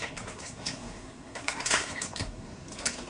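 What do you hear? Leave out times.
Plastic sweet packet crinkling as it is handled.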